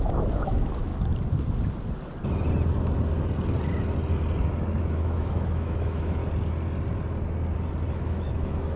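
Wind on the microphone and sea water lapping around a kayak. The sound changes abruptly about two seconds in, from a rougher rumble to an even rush with a steady low hum.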